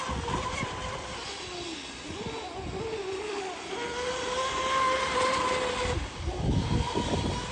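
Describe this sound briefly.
High whine of the YPC electric outboard on a radio-controlled F1 tunnel-hull racing boat running flat out, its pitch wavering a little through the turns.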